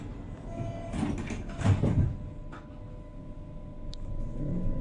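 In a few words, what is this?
train door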